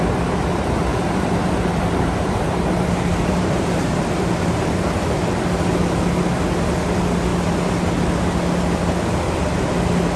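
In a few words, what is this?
machinery hum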